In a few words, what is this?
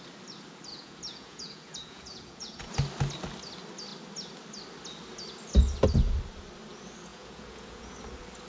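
honeybees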